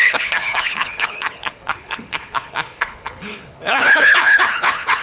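A man laughing hard. It opens on a high held note, breaks into a rapid run of short 'ha's about five a second, and climbs to a second high peak about three and a half seconds in before breaking into short laughs again.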